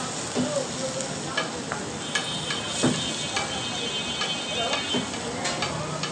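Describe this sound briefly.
Minced meat sizzling on a large flat griddle.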